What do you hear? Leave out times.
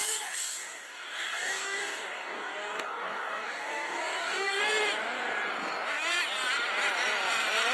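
The twin .26 nitro engines of a Hot Bodies GTX2 radio-controlled truck running and revving up and down, their high-pitched note rising and falling as the throttle changes.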